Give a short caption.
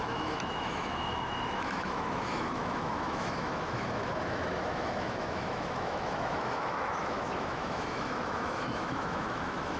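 Road traffic.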